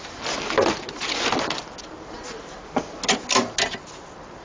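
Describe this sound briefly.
Irregular knocks, taps and rustles from objects being handled and moved, in scattered clusters, with a pigeon cooing in the background.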